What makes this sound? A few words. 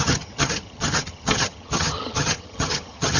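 hand rubbing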